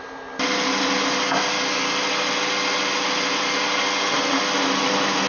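Milling machine spindle running at high speed: a loud, hissing whir with steady tones that starts abruptly about half a second in and cuts off abruptly near the end, followed by a single sharp click.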